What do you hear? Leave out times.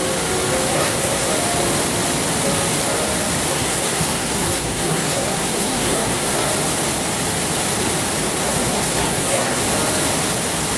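Steady rush of whitewater pouring over a river drop and churning in the hydraulic below, with faint held tones underneath.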